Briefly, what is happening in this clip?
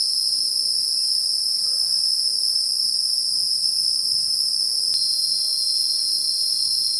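Steady, shrill chorus of insects.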